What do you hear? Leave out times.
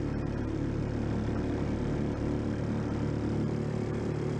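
1937 Sears Waterwitch 2.5 hp two-stroke outboard motor running steadily under way, with the wash of its propeller wake behind the boat.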